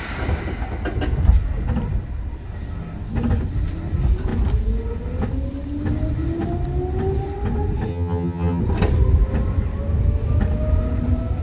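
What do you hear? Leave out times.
Seibu 2000 series electric train pulling away, heard from inside the car.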